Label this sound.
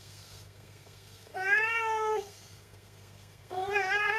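cat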